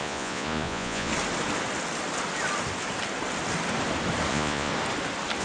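Steady wash of small sea waves against shoreline rocks, mixed with wind on the microphone.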